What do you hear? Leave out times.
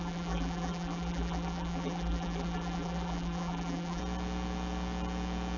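Steady electrical mains hum: a low drone with a stack of steady higher tones above it, from the amplified sound system.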